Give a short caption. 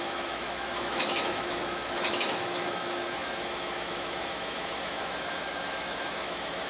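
Large all-terrain mobile crane's diesel engine running steadily, a constant whirring hum.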